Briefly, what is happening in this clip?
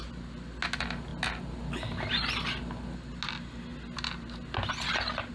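Hard plastic trays of an Outward Hound Lickin' Layers dog puzzle toy being turned and handled: irregular light clicks and taps.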